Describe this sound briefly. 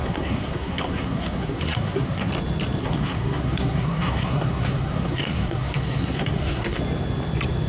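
Close-up mouth sounds of a man eating rice by hand: chewing, with many short wet clicks and smacks of the lips and tongue scattered irregularly. A steady low hum runs underneath.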